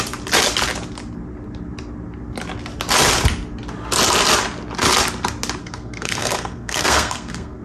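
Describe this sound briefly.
Plastic bags holding dirt bike inner tubes crinkling as they are handled, in about seven separate rustles.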